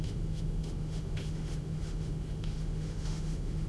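A small paintbrush flicking acrylic paint onto a textured canvas board in short, light, scratchy strokes, several a second, over a steady low hum.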